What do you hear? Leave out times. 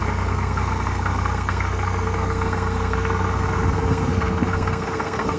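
Sonalika 35 DI RX tractor's diesel engine running steadily under load while it raises the hydraulic tipping trailer to dump its load of soil.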